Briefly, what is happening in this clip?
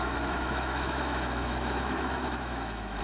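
CAT 312 excavator's diesel engine running steadily as it works.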